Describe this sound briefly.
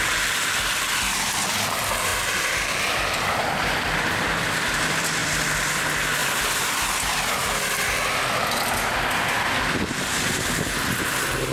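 Cars driving a loose gravel course, their engines running under the rush of tyres on gravel.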